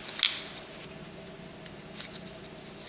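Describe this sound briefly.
Metal parts of a Briggs & Stratton flathead small engine and steel hand tools clinking, tapping and clattering in several short bursts as the engine is taken apart, with quieter gaps between.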